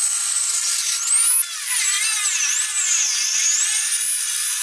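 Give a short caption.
Small table saw running with a high-pitched whine, its pitch dipping and recovering as the blade cuts through a thin wooden board.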